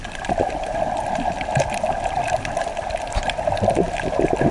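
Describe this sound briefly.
Water sloshing and bubbling, picked up by a camera held underwater, with faint scattered ticks throughout.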